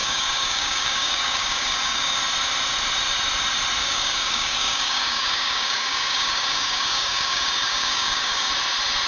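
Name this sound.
torch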